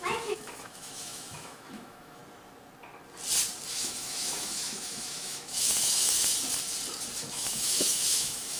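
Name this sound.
hula hoop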